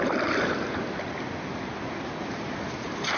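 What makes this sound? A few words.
cast net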